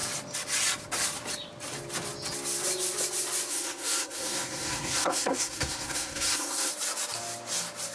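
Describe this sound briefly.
A bristle brush scrubbing a liquid finish into the bare wooden bottom of a drawer in quick, repeated scratchy strokes.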